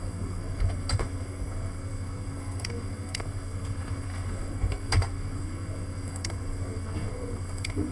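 Scattered sharp clicks of a computer keyboard and mouse being worked while drawing in CAD software, about seven in all, unevenly spaced, over a steady low hum.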